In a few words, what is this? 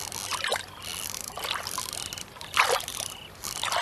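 rowboat oars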